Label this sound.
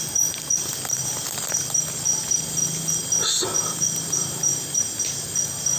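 cricket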